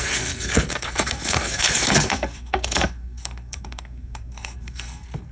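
A shipping label being peeled off a package by hand: a run of crackles and sharp clicks for about three seconds, then fainter scattered ticks as the paper is handled.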